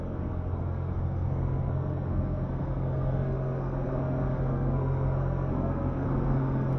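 City street traffic: a steady low vehicle engine hum, growing slightly louder over the stretch.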